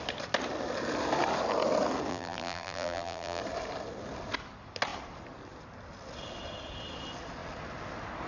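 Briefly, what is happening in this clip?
Skateboard wheels rolling on pavement, broken by sharp cracks of the board's tail popping and the deck landing.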